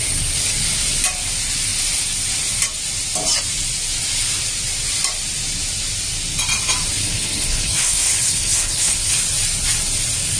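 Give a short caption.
Cauliflower stir-frying in a non-stick frying pan: a steady high sizzle.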